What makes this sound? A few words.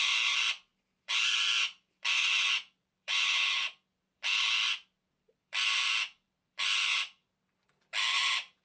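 parakeet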